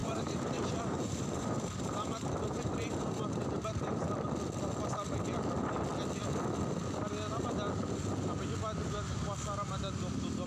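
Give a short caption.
Motorcycle engine running while riding along, with wind rushing over the microphone, a loud, steady noise throughout.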